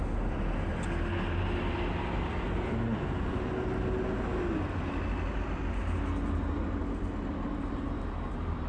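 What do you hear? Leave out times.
Road traffic.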